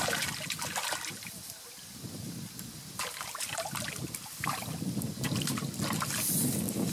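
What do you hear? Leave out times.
Wind rumbling on the microphone with water lapping at the bank, and irregular short clicks and rustles from handling the float rod, reel and landing net.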